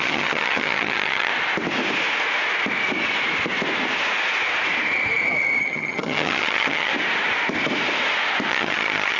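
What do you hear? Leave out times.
Pirotecnia Global-Foc castillo fireworks display: dense, continuous crackling and popping from bursting shells.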